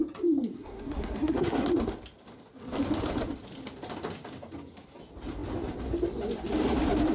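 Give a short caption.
Domestic pigeons cooing, with repeated low, overlapping coos running on throughout.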